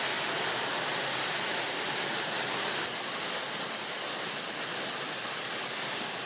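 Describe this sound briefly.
Spring-fed waterfall and cascades: a steady rush of water falling over mossy rocks into a stream.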